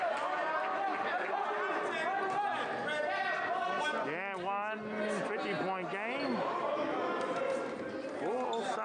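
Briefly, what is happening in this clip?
Basketball being dribbled and bounced on a gym's hardwood floor during a game, amid players' and spectators' shouting voices.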